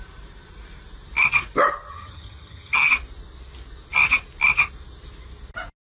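Small frog croaking in short calls, five in all, some coming in quick pairs.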